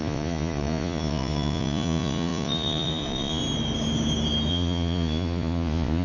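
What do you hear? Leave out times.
A diesel-electric passenger train arriving.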